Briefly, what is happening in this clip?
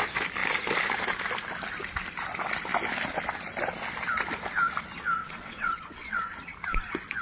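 Outdoor birdsong.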